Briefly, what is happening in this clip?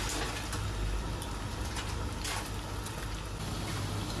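Water boiling in saucepans on a hob.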